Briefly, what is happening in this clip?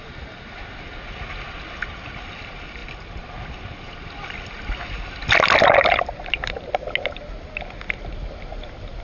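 Sea water lapping quietly against a camera held at the surface.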